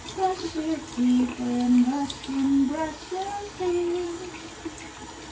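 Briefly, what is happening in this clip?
Tap water running into a bathroom sink, a steady hiss.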